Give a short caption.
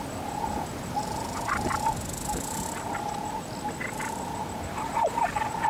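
Evening bush ambience of wild animal calls.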